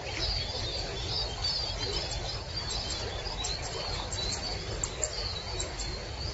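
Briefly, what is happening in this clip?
Outdoor riverside ambience.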